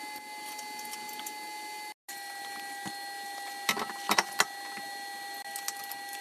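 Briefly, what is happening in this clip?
A car wheel is being hung back on its hub.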